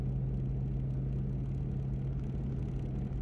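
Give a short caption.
Car travelling at a steady highway speed: a steady, even drone of engine and road noise with a strong low hum.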